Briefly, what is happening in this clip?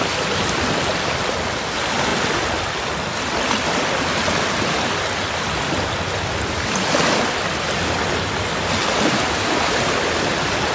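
Small waves washing in over a flat, shallow sandy beach.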